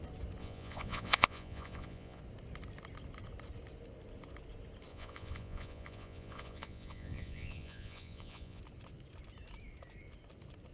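Bicycle rolling along the viaduct's path, rattling with rapid small clicks and a low rumble underneath. There are two louder clacks about a second in.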